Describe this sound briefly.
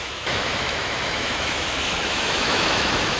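Surf and wind on the shore.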